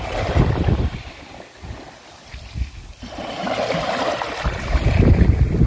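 Small ocean waves washing onto a sandy beach, with wind buffeting the microphone. The wash dies down about one and a half seconds in and builds up again after about three seconds.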